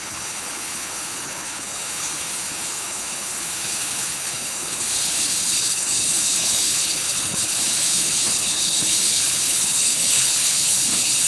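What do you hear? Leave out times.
Narrow-gauge steam tank locomotive No. 762 'Lyn' moving slowly alongside, hissing steam at its wheels with a regular pulsing beat, growing louder as it draws near.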